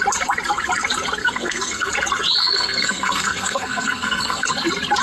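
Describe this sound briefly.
River water flowing with a steady rushing sound.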